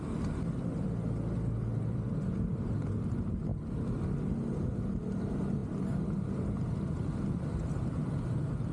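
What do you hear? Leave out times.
Steady road and wind rumble on a bicycle-mounted camera riding through city traffic.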